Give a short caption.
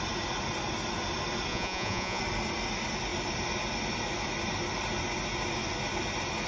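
Propane hand torch burning steadily, a constant hissing rush of flame as it heats aluminium for brazing.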